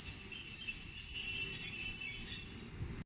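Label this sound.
train wheels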